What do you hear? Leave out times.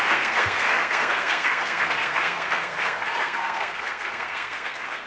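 Concert audience applauding.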